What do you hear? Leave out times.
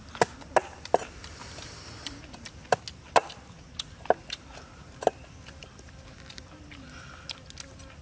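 Meat cleaver chopping raw carrots on a wooden chopping board: sharp, irregular knocks.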